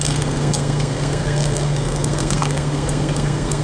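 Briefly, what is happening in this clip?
A person chewing and biting crispy fried chicken.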